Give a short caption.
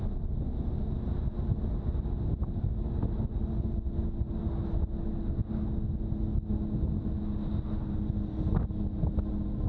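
Motorcycle engine running at cruising speed.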